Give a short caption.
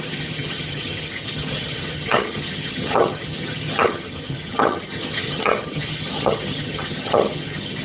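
Cleaver chopping bamboo shoots on a chopping board.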